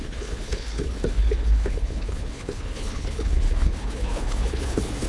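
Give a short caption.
Steel wool rubbed back and forth in short, irregular strokes against glazed ceramic wall tiles, scrubbing graffiti off them. A low rumble sits underneath.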